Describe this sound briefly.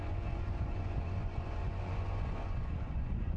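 Yamaha YBR125's single-cylinder four-stroke engine running steadily while riding, under a heavy low rumble.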